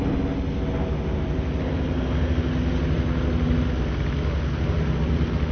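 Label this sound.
gyroplane engine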